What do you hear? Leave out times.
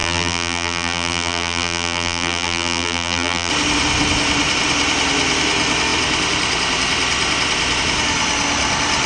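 A Ford 6.0-litre Power Stroke V8 diesel idling steadily.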